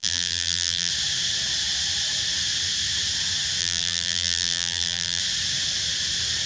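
Steady, high-pitched chorus of insects buzzing, unbroken throughout, after a brief dropout right at the start.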